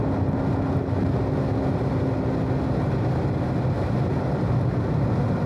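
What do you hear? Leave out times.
Chevrolet Corvette Z06's supercharged 6.2-litre V8 running hard on track at high speed, heard from inside the car under heavy wind and tyre noise.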